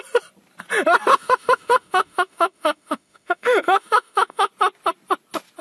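A person laughing in a high voice: a long run of short, quick bursts, about four or five a second, with a brief pause about half a second in.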